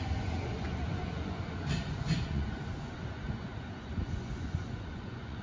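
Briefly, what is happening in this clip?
JR 209 series 2200 electric train pulling in along the platform and slowing to a stop: a low running rumble with a few rail clicks early on, fading as it slows.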